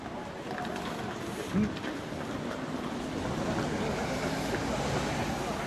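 Steady rumble of a vehicle going past on a city street, swelling a little around the middle and easing off toward the end. A man gives a short 'mmh' about one and a half seconds in.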